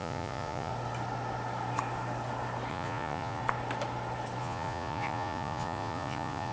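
Meat sizzling on a coal-briquette table grill over a steady low hum, with a few sharp clicks of tableware, the clearest about one and a half and three seconds in.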